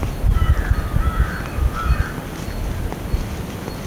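A bird calling: a string of short, harsh calls for about two seconds. Low thumps and rumble run underneath.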